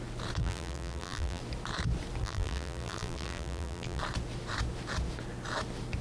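A carving knife making short slicing cuts in a kiln-dried basswood stick: faint, crisp clicks and scrapes of the blade shaving wood, irregular at about two a second.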